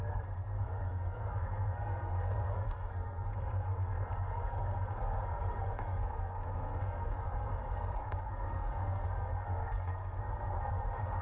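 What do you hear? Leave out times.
Steady low rumble of a bicycle ride on a paved path, wind and road vibration picked up by a handlebar-mounted GoPro camera, with a few faint ticks.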